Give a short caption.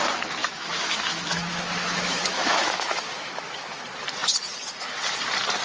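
Dry leaf litter rustling and crackling as macaques move and scuffle through it, a steady noisy rustle broken by many short, sharp crackles.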